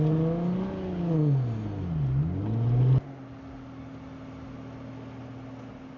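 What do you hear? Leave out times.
Jeep Wrangler's engine revving hard under load as it climbs a muddy, rutted track, its pitch rising and falling with the throttle.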